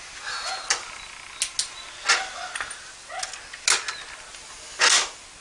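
Scattered light clicks and knocks from handling, with the loudest, a sharp click, about five seconds in.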